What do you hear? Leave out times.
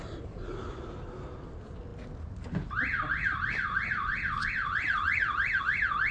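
Car alarm siren going off.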